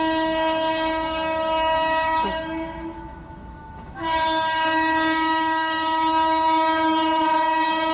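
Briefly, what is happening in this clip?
WAP-4 electric locomotive sounding its horn in long, steady blasts with short breaks.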